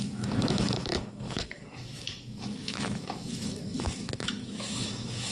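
Eating sounds from dried beef and rice eaten by hand: chewing and biting, with fingers tearing and mixing the food on the plate. A few sharp clicks; the loudest two come about a second and a half and one and a half seconds in.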